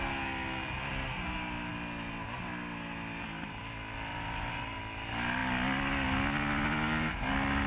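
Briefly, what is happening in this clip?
Yamaha YZ426F four-stroke single-cylinder dirt bike engine, heard from the rider's chest: it runs at low revs.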